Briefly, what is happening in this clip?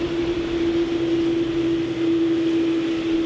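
Jet airliner's engines passing on arrival.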